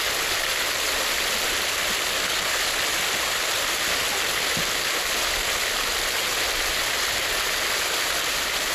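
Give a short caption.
Water from an outdoor fountain, a central jet and a ring of small arcing jets, splashing into its basin close by: a steady, even rush of water.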